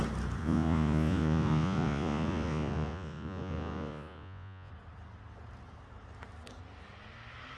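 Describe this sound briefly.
A motor vehicle passing on a nearby road.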